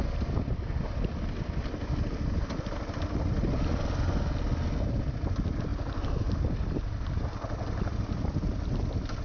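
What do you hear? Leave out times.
Wind buffeting the microphone over the Kawasaki KLR 650's single-cylinder engine running steadily under way.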